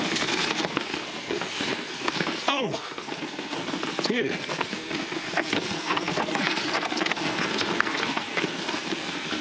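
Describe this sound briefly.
Fezzari La Sal Peak mountain bike rolling down a rocky, leaf-covered trail: a steady crunching rush of tyres over stone, dirt and dry leaves.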